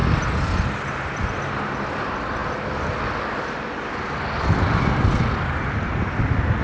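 Boeing 747-400F jet engines rumbling as the four-engined freighter rolls out along the runway after touchdown, growing louder about four and a half seconds in, with gusts of wind on the microphone.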